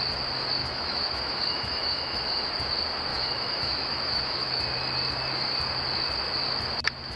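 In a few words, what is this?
cricket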